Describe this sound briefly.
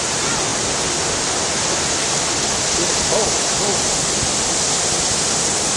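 River water rushing over rock ledges and small cascades, a steady, even rush.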